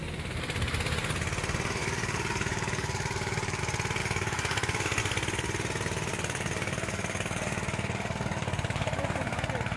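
Small engine on a homemade walk-behind farm sprayer running steadily with a fast, even firing beat.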